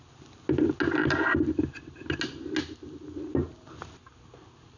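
Steel gearbox gears of a Triumph Tiger Cub engine clicking and knocking against one another and the aluminium crankcase as the oiled gear cluster is handled and set in place: a run of about seven sharp knocks that starts under a second in and stops a little past the middle.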